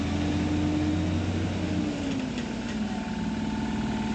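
Heavy-haul truck's diesel engine running at low speed under load. Its pitch drops between about two and three seconds in as the revs fall back toward idle.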